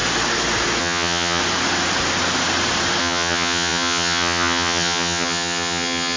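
Steady rushing of a waterfall and a fast white-water stream.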